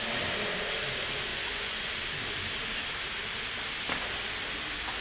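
A steady hiss with a few faint knocks about three and a half seconds in and near the end.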